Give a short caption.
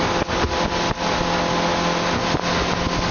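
A small motorboat under way: the engine runs with a steady hum over wind buffeting the microphone and water rushing past.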